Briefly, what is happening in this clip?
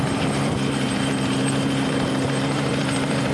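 Helicopter engine and rotor running.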